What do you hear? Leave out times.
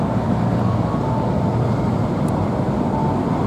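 Steady outdoor background rumble of distant road traffic, with faint short beeps now and then.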